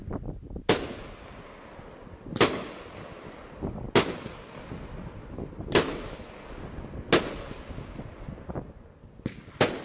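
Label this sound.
firework battery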